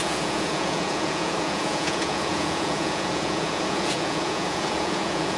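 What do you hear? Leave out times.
Steady drone inside a New Flyer XD60 articulated bus cabin, its engine and air conditioning running with a held low hum and a few light clicks.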